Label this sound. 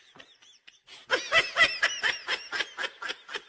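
laughter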